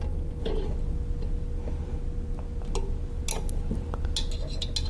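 Irregular light metallic clicks and ticks from an M5 Allen wrench working the captive screws on the analyzer's mounting flange as they are tightened.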